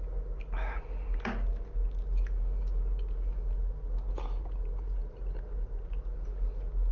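Close-up chewing and wet mouth sounds of a person eating canned sprats in tomato sauce and noodles. There are a few sharp clicks, one at about a second and a half and one at about four and a half seconds, over a steady low hum.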